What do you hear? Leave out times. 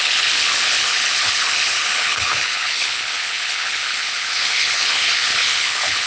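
Salmon pieces frying in hot oil with garlic and tomatoes in a stainless steel pot.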